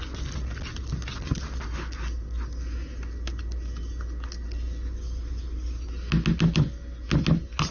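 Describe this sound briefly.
Metal spoon stirring and scraping through a thick flour-and-water sourdough starter mix in a plastic tub, over a steady low hum.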